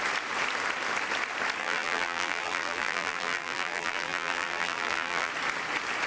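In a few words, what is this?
applause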